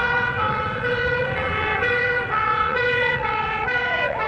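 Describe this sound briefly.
Fire engine sirens: a two-tone siren alternating steadily between two notes.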